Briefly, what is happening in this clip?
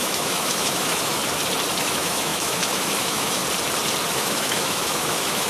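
Steady, even hiss like heavy rain falling, with no change in level throughout.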